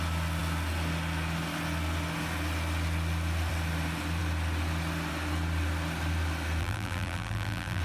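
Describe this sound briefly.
Engines of a motor grader and a skid-steer loader running, a low steady drone that pulses unevenly in loudness at times.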